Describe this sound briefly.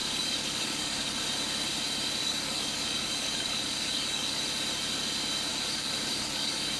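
Cummins ISX15 inline-six diesel engine running steadily with no revving, a steady high-pitched whine over the engine noise.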